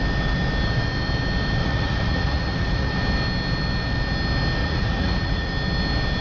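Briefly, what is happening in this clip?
Cabin noise inside an Agusta A109BA helicopter in flight: its twin turboshaft engines and rotor make a steady low rumble, with a constant high whine on top.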